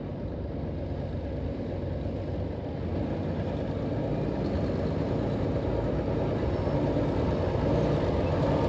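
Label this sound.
truck engine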